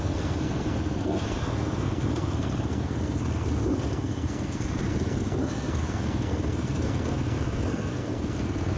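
Many enduro dirt-bike engines running together on a crowded start grid: a loud, dense, steady mix of idling motors with the odd faint rev rising and falling over it.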